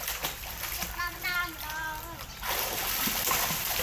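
Children splashing water in a small plastic-lined pool. There are scattered splashes at first, then continuous heavy splashing from nearly three seconds in.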